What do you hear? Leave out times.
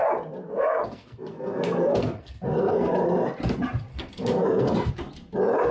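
Standard Schnauzer barking loudly and repeatedly, in quick runs of barks, starting suddenly: alert, territorial barking at the postman outside.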